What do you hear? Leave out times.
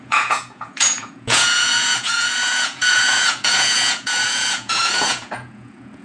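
Cordless power ratchet running in a string of short bursts, a steady motor whine each time, spinning out the water pump bolts on an LS engine. A few metal clunks come before the first bursts.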